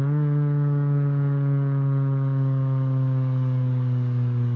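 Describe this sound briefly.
Exhaust note of a Honda Prelude's H22 2.2 VTEC inline-four through a full SRS stainless exhaust with no catalytic converter, heard at the tailpipe while driving. The engine holds steady revs with a few quick drops in pitch.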